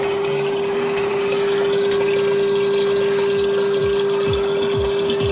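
MGF's in-tank electric fuel pump running off a 12-volt supply, humming at one steady pitch while it pumps fuel out of the tank through a hose, with the fuel running into a can.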